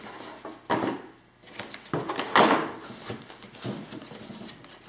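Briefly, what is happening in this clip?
Scissors snipping double-sided adhesive strip and hands pressing it onto cardstock.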